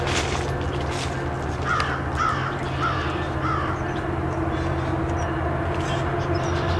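A crow cawing four times in quick succession, about one and a half seconds in, over the steady low drone of an approaching diesel locomotive working its train up to track speed.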